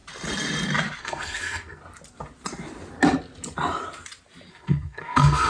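Sucking and slurping through small straws from plastic juice barrels, with sharp clicks and knocks of the plastic bottles being handled and set down on the table, the loudest about two and a half and five seconds in.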